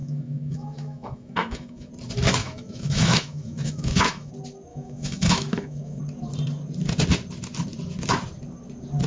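Kitchen knife cutting cabbage into large pieces on a wooden cutting board: about nine short, sharp cuts, roughly one a second, with a faint low hum beneath.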